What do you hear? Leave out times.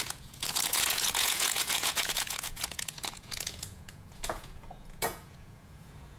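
Plastic sachet of instant jelly powder being crinkled and torn open.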